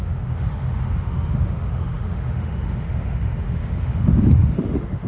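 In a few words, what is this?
vehicle noise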